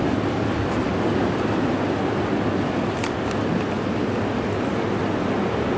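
Steady rain, an even hiss with a few faint ticks.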